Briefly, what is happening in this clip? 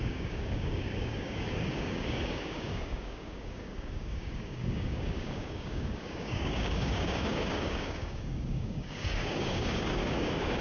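Small surf breaking on a sandy beach, the rush of water rising and falling.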